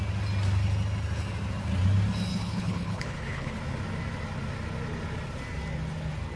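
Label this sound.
truck engine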